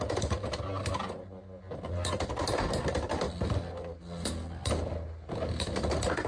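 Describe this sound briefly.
Beyblade X spinning tops clashing in a plastic stadium: a dense, rapid clatter of hits and rattling against each other and the stadium's toothed rail.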